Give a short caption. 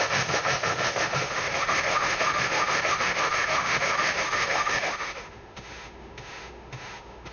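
Fast back-and-forth scrubbing of a brush on a rusty steel pocket-knife liner lying on a wooden block, the stiff bristles rasping off the rust.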